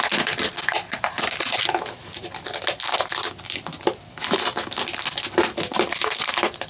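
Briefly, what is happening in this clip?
Protective plastic film being peeled off an iMac's glass screen: irregular crackling and crinkling of the thin plastic, coming in spells with brief pauses.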